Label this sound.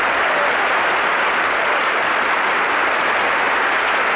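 audience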